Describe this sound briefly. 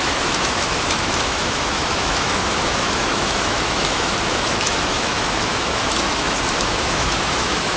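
Steady rain, an even hiss with scattered faint drop ticks, used as the masking track of a subliminal recording.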